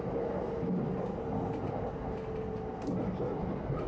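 Electric commuter train running at speed, heard from inside the carriage: a steady rumble of wheels on rail with a faint motor hum that fades out a little before the end, and a few light knocks.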